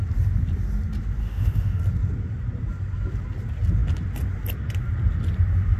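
Pair of EMD GP40-2 diesel locomotives approaching with a steady low rumble. Only the trailing unit's engine is running; the lead unit is shut down.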